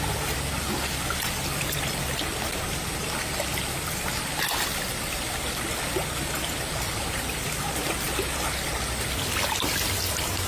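Shallow stream water trickling steadily, with a few brief sharp splashes of hands working in the water, one about halfway through and two near the end.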